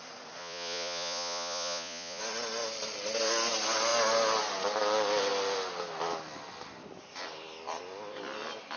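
Engine of a racing three-wheeler ATV passing close, its pitch rising and falling as the rider works the throttle and shifts, loudest about three and a half seconds in and then fading away.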